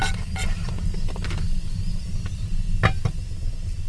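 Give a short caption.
Flatbread frying in oil in a pan: sizzling with scattered sharp clicks and pops, and a metal fork tapping and scraping on the pan as pieces are lifted out.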